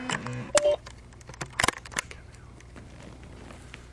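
A few short beep-like tones, then sharp clicks and knocks of a camcorder being handled and set in place, over a low steady hum.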